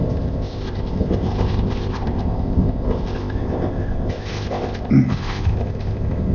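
Steady low running noise of a Ferrovie Nord commuter train moving along the track, heard from inside the carriage. A short, louder sound stands out about five seconds in.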